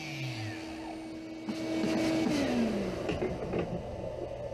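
Shapeoko XXL CNC router's spindle whining at a steady pitch, the whine falling in pitch about two seconds in as the spindle slows, with a flurry of knocks and rattles around that point. A lower steady hum carries on afterward.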